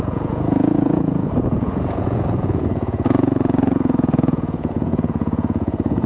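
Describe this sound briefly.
Honda CRF450 single-cylinder four-stroke dirt bike engine running as it is ridden along a rocky trail, the engine note rising and falling with the throttle, with rattles and clatter from the bike over rough ground.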